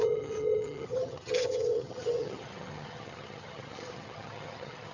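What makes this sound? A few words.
pigeon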